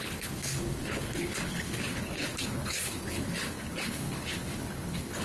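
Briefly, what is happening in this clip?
Close-miked chewing and crunching of food eaten by hand: irregular crisp crunches as a bite of a raw salad slice is chewed with rice.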